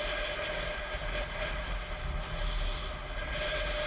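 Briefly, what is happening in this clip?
Motorcycle riding at a steady speed, heard from a helmet camera: a steady mix of engine and wind noise with a few constant tones.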